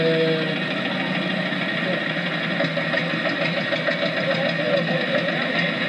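Vintage tractor engines running as the tractors move slowly in a line. A steady pitched tone about a second long sounds at the start.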